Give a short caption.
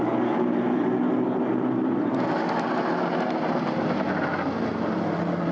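Several small Fiat race-car engines running hard around a dirt track, their pitch rising and falling as they accelerate and change gear.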